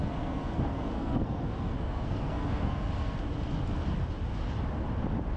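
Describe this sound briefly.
Steady road and engine noise of a car driving, a low rumble with a faint engine hum now and then.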